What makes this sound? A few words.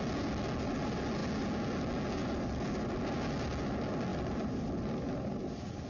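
building collapse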